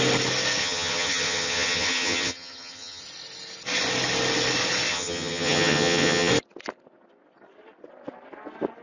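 Belt grinder running with a steel knife blank pressed to the abrasive belt: a loud grinding hiss over the motor's steady hum, throwing sparks. The sound drops and returns abruptly a few times and cuts off suddenly about six and a half seconds in, leaving only faint handling sounds.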